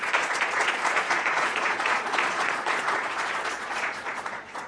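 Audience applause: many people clapping together, tapering off near the end.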